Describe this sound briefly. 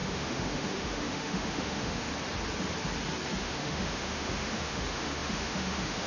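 Steady rushing water noise from an indoor spa pool, with whirlpool jets churning the water.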